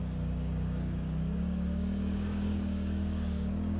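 Polaris RZR side-by-side engine running under throttle on a dirt trail, its pitch rising about one and a half seconds in and again near the end as the machine picks up speed.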